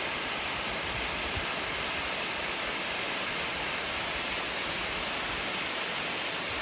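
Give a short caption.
Mountain waterfall rushing steadily as it cascades down a rock face into a small pool.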